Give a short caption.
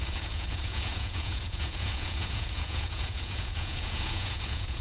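BMW R 1200 GS Adventure riding at road speed: a steady wind rush on the microphone over the boxer-twin engine.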